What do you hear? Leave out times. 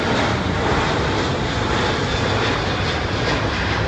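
Airbus A380 jet airliner taking off, its four turbofan engines at takeoff thrust as it climbs out.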